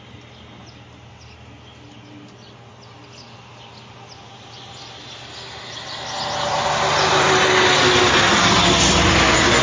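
A vehicle passing by: a rushing noise that swells over the second half and peaks near the end.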